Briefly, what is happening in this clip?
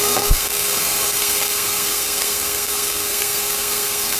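Steady static hiss on the cockpit radio audio feed, with a faint steady hum underneath.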